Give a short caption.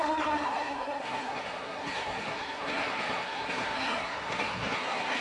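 A train rolls past with a steady rumble and rail noise.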